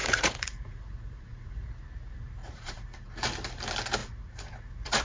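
Craft supplies and their paper and plastic packaging rustling as they are handled. It comes in short bursts: about a second of it at the start, then a few briefer ones in the middle and near the end.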